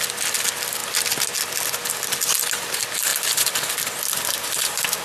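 Softbox diffusion fabric rustling and crackling as hands handle and fit the front diffuser panel, with many small irregular clicks.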